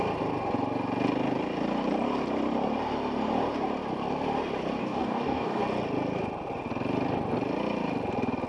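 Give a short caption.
Enduro dirt bike's engine running under the rider, revving up and down continually as the throttle is worked over rough rock.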